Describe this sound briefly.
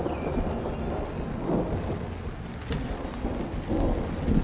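Rain falling with rolling thunder.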